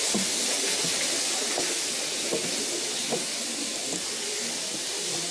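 Steady hiss of running water, with a few faint soft knocks scattered through it.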